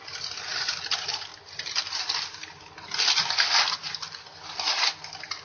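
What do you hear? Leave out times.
Dry, scorched newspaper wrapping being crumpled and pulled open by hand, rustling and crackling in loud irregular bursts.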